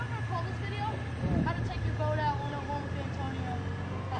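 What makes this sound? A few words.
ATV engine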